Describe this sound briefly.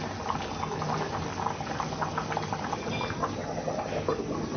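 Beef curry bubbling at a simmer in a metal karahi, with small crackling pops as it is stirred with a metal spatula.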